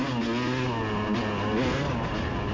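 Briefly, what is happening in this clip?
Dirt bike engine on a trail ride, revving up and dropping back again and again as the throttle opens and closes.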